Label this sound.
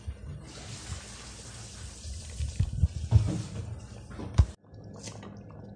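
knife chopping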